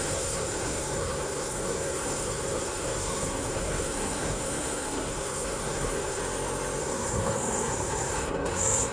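Airbrush spraying thinned acrylic paint: a steady hiss of air over the hum of the compressor, with a short louder hiss just before it stops.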